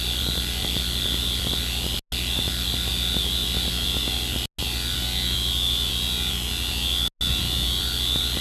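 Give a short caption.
Steady hiss and low electrical hum from videotape playback.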